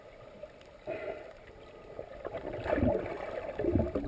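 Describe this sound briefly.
Muffled underwater sound of water moving around an action camera's housing while snorkeling over a reef.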